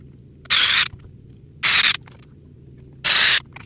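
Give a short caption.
Small electric screwdriver driving screws into a 3D-printed plastic trailer brace.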